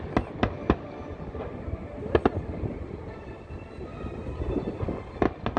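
Aerial firework shells bursting: sharp bangs in clusters, four in quick succession at the start, two about two seconds later, and three more near the end, over a steady background rumble.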